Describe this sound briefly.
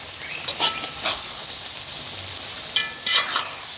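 Thick egusi vegetable soup sizzling in a metal pot while a spatula stirs it, scraping against the pot in repeated strokes.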